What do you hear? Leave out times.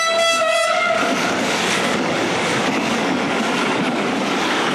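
FS Gr. 740 steam locomotives hauling a train past at close range, a loud steady rush of running gear and wheels on the rails.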